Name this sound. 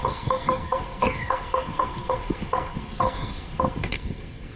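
animal call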